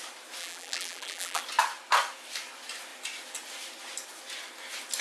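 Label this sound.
food packaging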